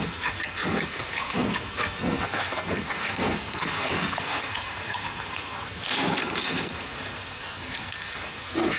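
Giant panda chewing and crunching bamboo: low chomps about twice a second, with sharp cracks and splintering of the stalks, and a louder burst of cracking about five and a half seconds in.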